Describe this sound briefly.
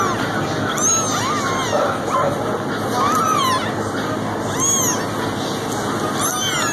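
A litter of young kittens mewing while they jostle to nurse.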